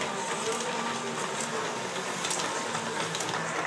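LGB G-scale model train running along an overhead track: a steady mechanical running noise, with a few short clicks a little over halfway through.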